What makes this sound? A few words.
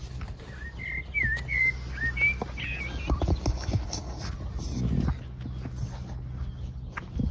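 bird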